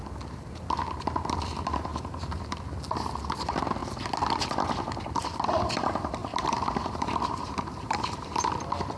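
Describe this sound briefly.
A handball rally: sharp, irregular slaps of the small rubber ball struck by hand and hitting the concrete wall, mixed with players' quick footsteps on the court.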